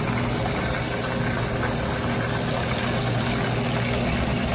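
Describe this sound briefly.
Squid rings deep-frying in a saucepan of hot oil.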